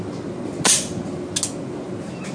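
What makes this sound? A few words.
revolver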